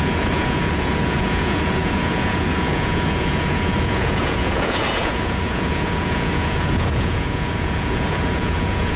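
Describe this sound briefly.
Cabin noise of a Boeing 787-8 airliner taxiing after landing.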